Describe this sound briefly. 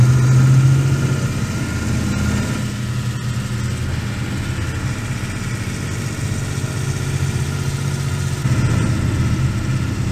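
Heavy lorry engine running with a steady low hum.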